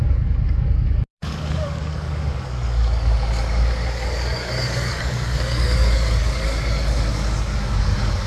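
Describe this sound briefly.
Motor vehicle engines and road noise on snow-covered roads: a steady low engine drone that changes at two cuts.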